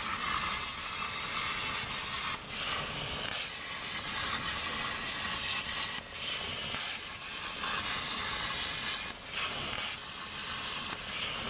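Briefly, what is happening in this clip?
CNC plasma cutter's torch arc cutting 2 mm galvanized steel sheet.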